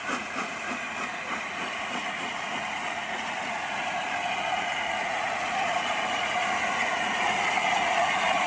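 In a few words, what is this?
steam locomotive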